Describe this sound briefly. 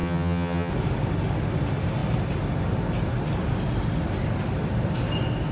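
Steady low hum of an Alstom Metropolis C830C metro train standing at a station platform, its onboard equipment running.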